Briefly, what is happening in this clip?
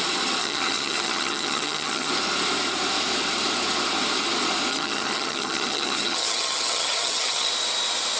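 A power-tool motor running steadily.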